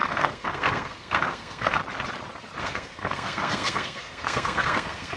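Indian Railways express passenger coach running at speed, heard from its open doorway: a steady rush of wheel and track noise that swells and falls in irregular surges.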